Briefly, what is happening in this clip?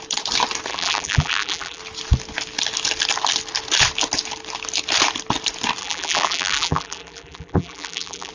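Foil trading-card pack wrappers being torn open and crumpled by hand, an irregular run of sharp crinkles and rips.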